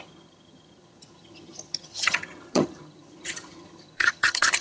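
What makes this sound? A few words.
mixing tool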